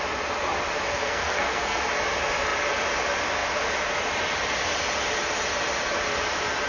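Class 52.80 steam locomotive 52 8079 working hard as it accelerates a heavy coal train, heard from a distance as a steady rushing exhaust noise without distinct separate chuffs.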